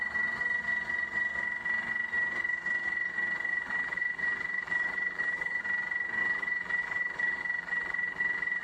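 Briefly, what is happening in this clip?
Borehole drilling rig's engine running at a moderate level.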